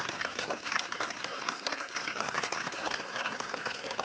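A crowd of schoolchildren applauding: many hands clapping at once in a dense, steady stream.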